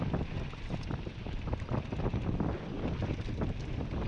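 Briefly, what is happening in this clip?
Wind buffeting the microphone of a mountain bike descending dirt singletrack at speed, over a constant rumble of tyres on the trail and many small rattles and clicks from the bike jolting over the rough ground.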